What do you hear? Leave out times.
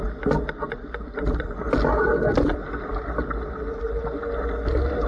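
Wind buffeting the microphone and water rushing along a Blaze sailing dinghy's hull at speed in strong gusts.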